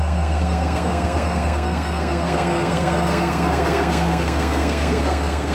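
Diesel-electric freight locomotives running, a steady low engine rumble with a slight pulsing beat.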